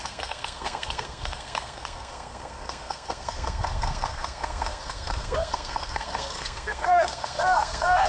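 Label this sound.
voices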